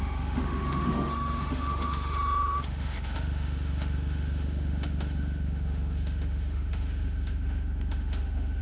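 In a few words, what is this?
utility vehicle engine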